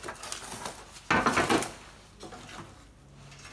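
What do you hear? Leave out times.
Wooden knocks and clatter from a folding bamboo laptop table being handled and set down, with cardboard packaging rustling.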